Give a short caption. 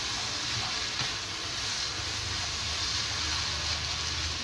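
Noodles and vegetables sizzling in a hot wok as they are stir-fried dry, with no water added, while a spatula tosses them, clicking and scraping against the pan now and then.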